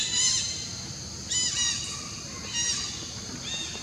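Short, high-pitched animal calls, several in quick pairs, heard four times over a steady low background rumble.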